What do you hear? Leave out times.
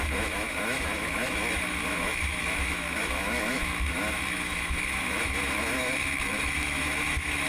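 Dirt bike engine running hard, its pitch rising and falling constantly as the throttle is worked and gears change, over a steady hiss.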